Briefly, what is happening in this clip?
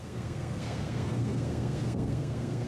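Bakery workroom background noise.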